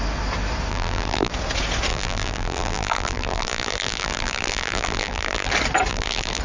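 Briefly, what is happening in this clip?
Plastic bags and bubble wrap crinkling in irregular bursts as gloved hands unwrap pistons, over a faint steady low hum.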